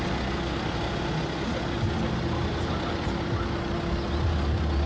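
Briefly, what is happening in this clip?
MG Gloster 4x4's diesel engine running steadily at low revs as the SUV crawls over rough off-road ground: a low, even rumble with a faint steady hum.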